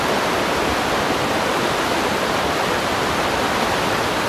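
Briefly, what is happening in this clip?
Steady rush of a fast, shallow river running over rocks and riffles.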